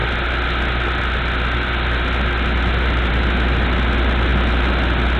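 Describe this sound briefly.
Multiplex Funcopter RC helicopter's electric motor and rotor running steadily in flight, a loud, even whirring drone heard from the onboard camera.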